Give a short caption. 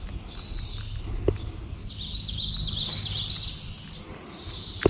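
Wild birds chirping and singing in the surrounding trees over a low, steady outdoor rumble, with a few brief sharp clicks.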